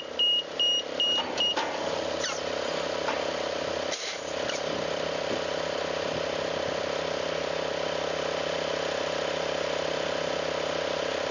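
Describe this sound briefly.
Semi-truck backing a container trailer.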